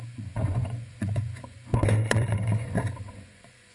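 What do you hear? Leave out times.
Riding noise of a bicycle picked up by a handlebar-mounted GoPro: a low, uneven rumble of wind and road vibration with irregular knocks from bumps.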